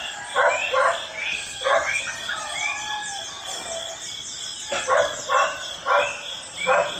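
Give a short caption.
Dawn chorus of animal calls: many short calls in quick runs of two to four, repeating, over a steady, high-pitched insect drone.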